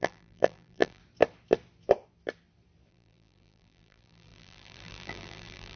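About seven sharp taps in quick succession, roughly three a second, driving a new crankshaft oil seal down into its bore on a small mower engine. They stop about two and a half seconds in, and a steady hiss rises after about four seconds.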